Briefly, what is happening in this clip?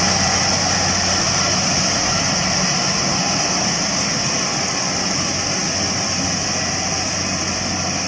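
Rice combine harvester running steadily while cutting and threshing, a low engine hum under a broad mechanical hiss.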